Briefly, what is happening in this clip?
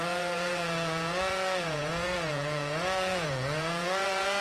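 Chainsaw revving to full throttle and cutting into the trunk of a large white pine, its pitch sagging and recovering over and over as the chain loads up in the cut.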